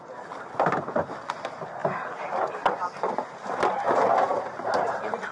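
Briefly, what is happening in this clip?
Scuffling, rubbing and repeated knocks as a man is hauled out of a patrol car's back seat, heard close on a body-worn camera microphone, with voices talking over it at times.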